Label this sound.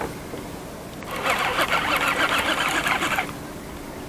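fishing reel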